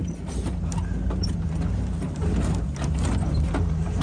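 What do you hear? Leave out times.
A motor vehicle's engine running steadily, its low hum stepping up and down in pitch now and then, with scattered clicks and knocks.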